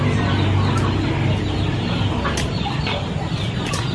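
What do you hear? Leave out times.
Chickens clucking steadily.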